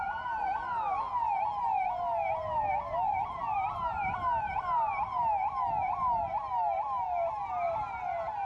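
Sirens of a passing police vehicle convoy. One gives a fast yelp, several pitch sweeps a second, over another's slow wail that rises and falls about every four seconds, with engine and traffic rumble beneath.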